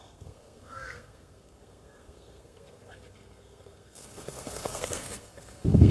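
A sulphur-crested cockatoo gives a brief faint chirp, then a loud, harsh screech lasting about a second, starting about four seconds in. Just after it comes the loudest sound, a short burst of low buffeting close to the microphone.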